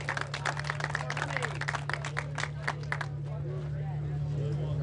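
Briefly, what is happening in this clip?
A small crowd applauding.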